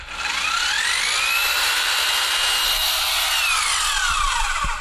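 Power drill running free: its motor whine rises as it spins up, holds steady for about two seconds, then falls away as it spins down and stops about five seconds in.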